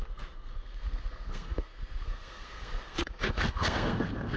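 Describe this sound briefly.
Wind buffeting an action camera's microphone over rushing, splashing seawater as a stand-up paddleboard rides a breaking wave in the surf.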